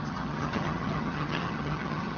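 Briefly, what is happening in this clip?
Ruffinatti IM30 machine running: a steady mechanical hum.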